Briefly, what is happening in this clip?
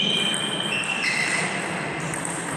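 Table tennis rally: the ball clicking off bats and table.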